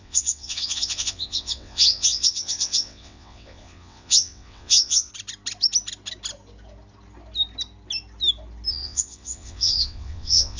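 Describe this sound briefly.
Caged male purple-throated sunbird ('kolibri ninja') singing non-stop: rapid, thin, high chirps and twittering phrases, with a few longer stretches of dense twittering.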